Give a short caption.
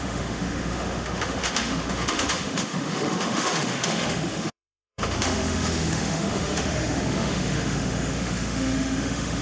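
Sany SY75C mini excavator's diesel engine running steadily under working load, with the bucket scraping and knocking through wet gravel and mud.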